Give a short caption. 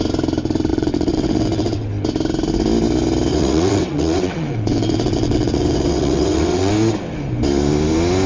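Suzuki LT500R Quadzilla's 500cc two-stroke engine with FMF exhaust, ridden hard: a steady high-revving run.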